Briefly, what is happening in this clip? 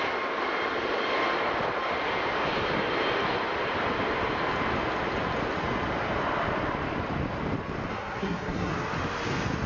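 Jet engines of an Azerbaijan Airlines Airbus A340 running at high power on the runway.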